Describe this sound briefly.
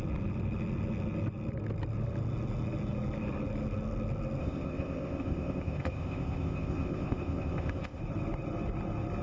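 Wind rushing over the microphone as an electric mountain bike rolls down a paved mountain road. It starts with a few knocks and gusts.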